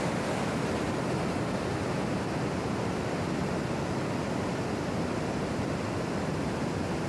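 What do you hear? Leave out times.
Multilevel waterfall and the rapids below it rushing steadily, a dense, even sound of water falling and tumbling over rocks.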